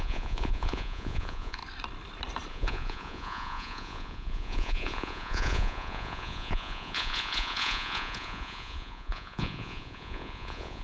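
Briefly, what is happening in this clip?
Hockey skate blades scraping and carving across the ice, with repeated sharp clacks of a hockey stick hitting the puck and the ice.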